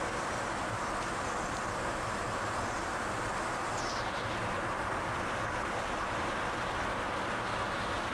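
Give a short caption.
Steady engine and road noise inside the cab of a 1979 Ford F-250 Ranger pickup cruising down the road.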